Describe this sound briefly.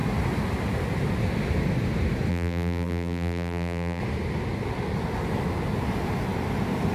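Ocean surf.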